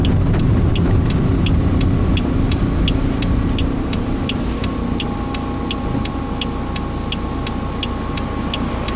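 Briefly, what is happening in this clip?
Toyota AE111 Corolla Levin heard from inside the cabin: engine and road noise fade as the car slows and sits idling quietly.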